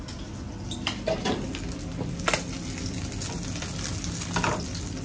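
Salmon pieces sizzling in oil in a non-stick frying pan, a steady frying hiss with a few sharp clicks and taps.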